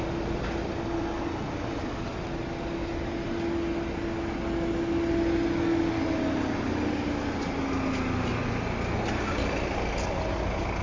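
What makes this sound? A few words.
road traffic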